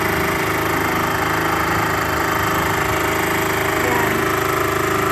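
Steady rush of wind on a phone microphone from a moving bicycle, with a faint steady hum underneath.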